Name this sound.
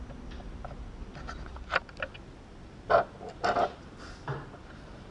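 handling noise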